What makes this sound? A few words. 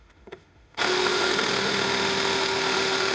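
impact driver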